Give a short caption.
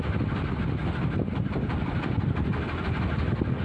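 Wind buffeting a phone's microphone at sea, a loud, steady rumbling rush with constant flutter.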